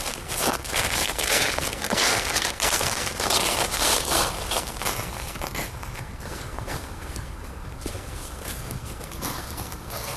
Sound effects > Human sounds and actions
walking very slow
Very slow walking in the forest
forest, slow, walk, walking